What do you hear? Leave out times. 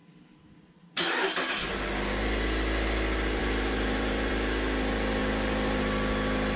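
2012 Mazda 3's four-cylinder engine cold-started by remote start: a few clicks.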